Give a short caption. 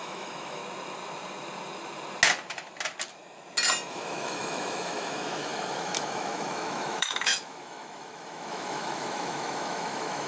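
Homemade brass case annealer running.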